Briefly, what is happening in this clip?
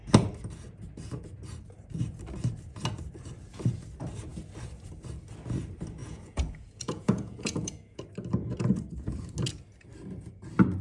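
Copper pipework and brass fittings beneath a combination boiler being handled and worked loose by hand.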